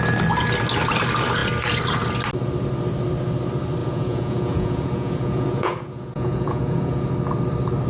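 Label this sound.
knife chopping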